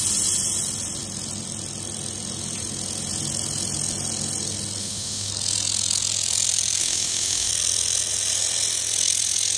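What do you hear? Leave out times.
Datyso 1000 W handheld fiber laser welder at work on a stainless steel tube joint: a steady high hiss from the welding head, over a low steady hum from the laser unit.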